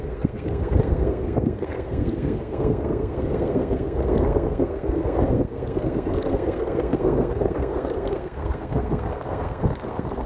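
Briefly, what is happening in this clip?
Wind buffeting the microphone of a moving bicycle, over a steady rush of tyre and road noise.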